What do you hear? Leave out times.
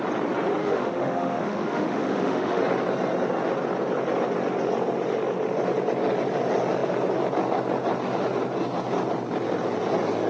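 Steady drone of a B-17 Flying Fortress's radial engines and propellers running on the ground.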